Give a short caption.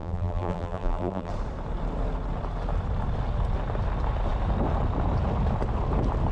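Car driving on a loose gravel road: a heavy, steady rumble of tyres over stones, with wind noise on the microphone.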